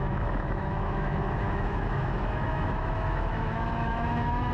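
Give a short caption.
Dirt-track race car's engine heard from inside the car at racing speed, loud throughout, its pitch climbing and falling back several times as it laps the oval.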